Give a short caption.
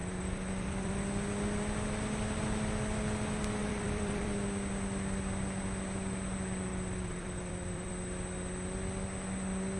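RC model airplane's motor running steadily, heard from a camera mounted on the plane, over rushing air.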